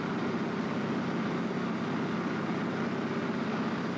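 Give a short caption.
Small plane's engine running steadily, heard from inside the cabin.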